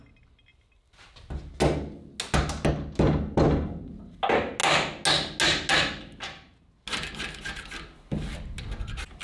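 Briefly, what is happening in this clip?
Hammer blows on steel while the old padlock latch is taken off a steel shipping container door.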